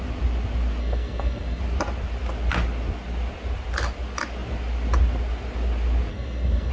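A handful of short, sharp plastic clicks and taps as DJI Mic transmitters and their charging case are handled and set down on a desk. The loudest click comes a little under three seconds in, over a steady low hum.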